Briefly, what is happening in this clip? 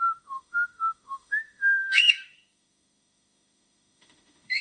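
Cockatiel whistling and chirping in short groups of notes with pauses between, plus a few sharp upward-sweeping calls.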